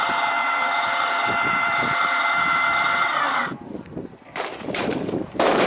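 A steady hiss with a high whine cuts off abruptly about three and a half seconds in. Then three sharp bangs follow within about a second, the last the loudest: firecrackers set off as mock cannon fire from an RC Leopard 2A6 model tank.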